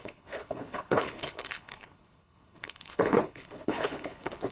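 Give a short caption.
Cardboard box flaps, paper inserts and a plastic accessory bag rustling and crinkling as they are handled, in irregular bursts with short pauses, mixed with sharp clicks and taps.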